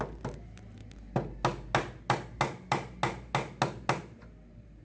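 Claw hammer driving nails into a timber stud frame. A few light taps come first, then about ten hard, quick blows at roughly three a second from about one and a half seconds in, stopping about a second before the end.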